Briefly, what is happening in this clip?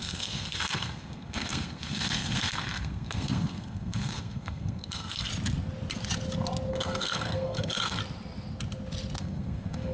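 Packaging and chips being handled: irregular crinkling and crunching in short clusters, with many sharp clicks in between.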